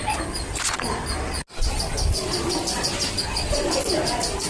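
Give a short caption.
Insects chirping steadily as a fast, even train of high ticks over a low rumble.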